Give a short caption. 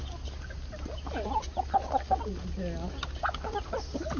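A mixed flock of chickens and ducks clucking and calling faintly, in short scattered calls, as they feed.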